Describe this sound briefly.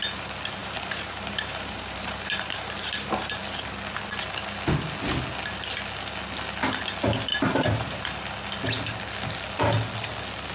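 A spoon stirring cornflour-and-water slurry in a small bowl, with scattered light clicks and a few louder knocks of the spoon against the bowl, over a steady frying sizzle from the kadai.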